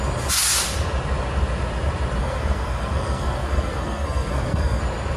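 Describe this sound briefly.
GE Dash 9-44CW diesel locomotive idling with a steady low rumble.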